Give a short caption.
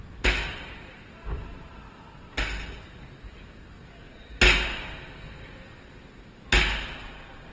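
Weight-stack plates of a Precor lat pulldown machine clanking as they are let back down on each rep.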